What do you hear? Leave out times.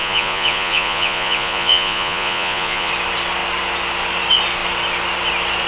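Outdoor background of birds chirping at a distance: many short, high chirps over a steady hiss.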